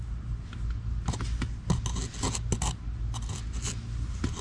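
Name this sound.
metal clicks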